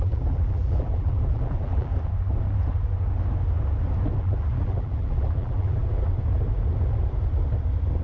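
Wind buffeting the microphone of a bike-mounted camera while riding at race speed in a pack: a loud, steady low rumble.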